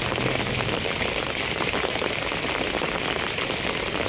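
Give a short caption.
Steady rain falling, with many separate raindrop hits ticking through the hiss.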